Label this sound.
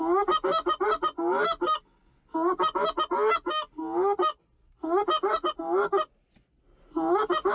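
goose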